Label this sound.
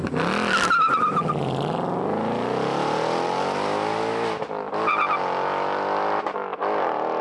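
car engine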